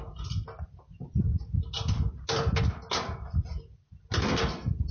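Hand screwdriver driving a screw into a galvanized sheet-metal nesting box: irregular metallic scrapes and clicks, the sharpest about two and a half, three and four and a half seconds in, some with a brief ring from the metal panel.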